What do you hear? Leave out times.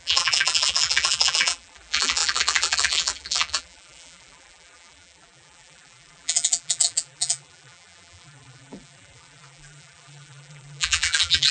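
Typing on a TOFU60 aluminium mechanical keyboard with a brass plate and GMK Delta keycaps.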